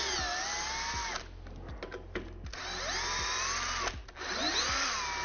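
Cordless drill-driver running in three short bursts as it backs out bolts on a balloon fuel cylinder's liquid take-off valve, the motor's whine sliding down and up in pitch as the trigger and load change.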